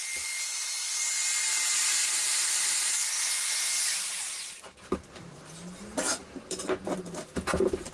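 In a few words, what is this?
power tool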